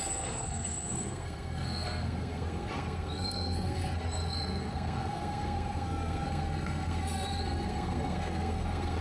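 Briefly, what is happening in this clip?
Workshop machinery running steadily with a low hum and a high whine, with scattered light metallic clinks and taps as engine valves are handled.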